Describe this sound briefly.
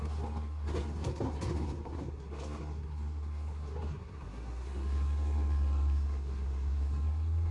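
Automated side-loader garbage truck (Autocar ACX with a Heil Rapid Rail arm) running.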